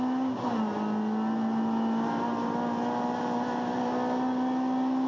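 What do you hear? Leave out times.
Honda Civic Type R race car's four-cylinder engine heard from inside the cabin, pulling hard at high revs.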